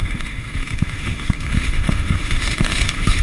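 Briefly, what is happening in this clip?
Mountain bike riding fast down a dirt trail: a steady rumble of tyres and air with rattling, and several sharp knocks as the bike hits bumps.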